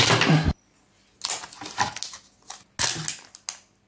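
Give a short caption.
Foil Pokémon booster pack wrapper being torn open and crinkled.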